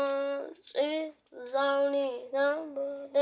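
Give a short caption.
A young voice singing an unaccompanied, wordless ad-lib.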